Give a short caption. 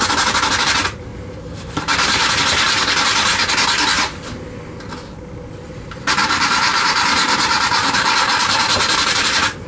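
Stainless steel stamp head being hand-sanded on 220-grit sandpaper.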